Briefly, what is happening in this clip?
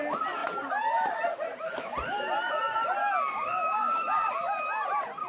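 A group of people shouting and laughing over one another while splashing about in waist-deep water.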